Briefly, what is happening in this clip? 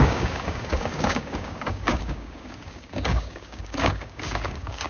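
A large tree falling after being cut: wood cracking and splintering as it starts over.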